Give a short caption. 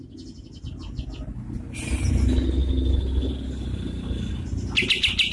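Caged kapas tembak (olive-winged bulbul) singing its rapid-fire trill.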